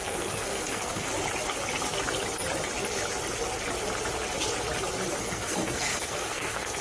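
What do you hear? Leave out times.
Masala curry gravy boiling steadily in a kadhai, with a few brief splashes as pieces of set egg are dropped into it.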